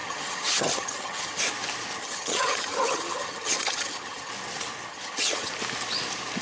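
A dog pushing soil and snow with its nose to bury a piece of pork, in a handful of short scuffing bursts, the loudest late on.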